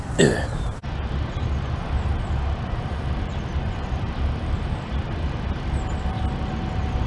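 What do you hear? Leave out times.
Steady low rumble of road traffic from a highway bridge.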